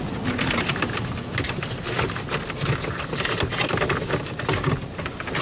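Wiring and plastic connectors rustling and clicking as a hand tucks them into the dash cavity behind the car radio, with a handful of scattered sharp clicks.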